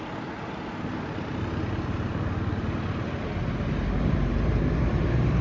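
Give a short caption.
Heavy diesel engines of a hydraulic excavator and a loaded dump truck working.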